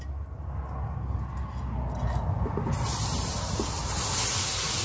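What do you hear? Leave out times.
Stew in a cast iron Dutch oven hissing and sizzling on a wood-burning stove.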